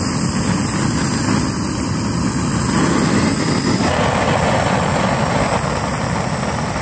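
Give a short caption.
A few light clicks and knocks.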